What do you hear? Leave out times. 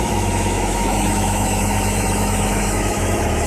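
Hydraulic car-crushing press running under load: its engine and hydraulic pump drone steadily while the press lids squeeze a car body, the low hum shifting in steps as the load changes, with a few faint knocks.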